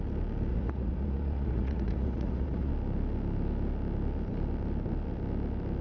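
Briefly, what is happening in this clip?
Audi A4 B5 1.9 TDI four-cylinder turbodiesel idling at about 1000 rpm just after a cold start at −14 °C, heard from inside the cabin.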